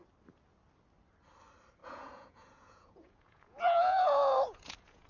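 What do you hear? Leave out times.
A woman's pained cries and gasps as she works a spike out of her wounded foot. There are four strained cries, each sliding down in pitch.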